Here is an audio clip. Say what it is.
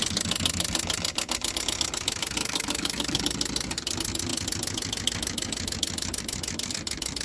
Sound effects > Objects / House appliances
TOYMech-Samsung Galaxy Smartphone, MCU Wind Up Toy Clacking Nicholas Judy TDC
A wind-up toy clacking.
clack, Phone-recording